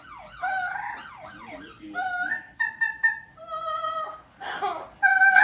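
Amazon parrot singing in imitation of opera: quick sliding notes swooping up and down, then a string of held notes that step between pitches, the loudest near the end.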